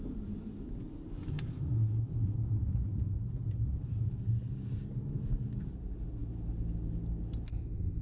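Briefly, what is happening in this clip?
A car driving on snow-covered streets, heard from inside the cabin.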